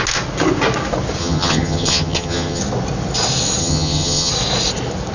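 A pen drawing on a sheet of paper on a desk: a faint scratching hiss lasting about a second and a half, starting about three and a half seconds in, after a few light taps and clicks of handling.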